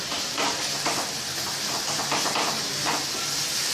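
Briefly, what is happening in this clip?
Thick carrot halwa sizzling with a steady hiss in a pan as a wooden spatula stirs it, scraping the pan in irregular strokes. The mixture is nearly done, its water cooked off.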